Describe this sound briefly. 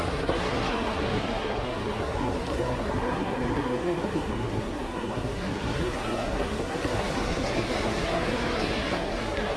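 Ocean surf breaking and washing over shallow rock, with wind buffeting the microphone: a steady, unbroken rush of noise.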